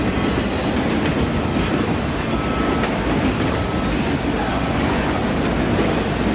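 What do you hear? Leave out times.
Loaded autorack freight cars rolling past on the rails, a steady loud rumble and clatter of steel wheels over the track.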